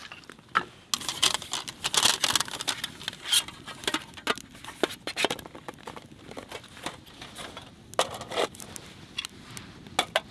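A busy run of sharp clicks, scrapes and light knocks for a few seconds, then scattered ones: camp gear handled on gravel, including a small folding metal table being unfolded and set down.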